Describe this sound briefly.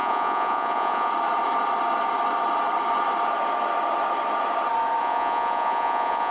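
O scale model Canadian Pacific diesel locomotives running along the track.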